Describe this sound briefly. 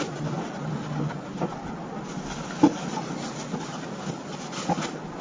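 Scattered light knocks and thumps of cardboard boxes and plastic storage bins being handled and stacked.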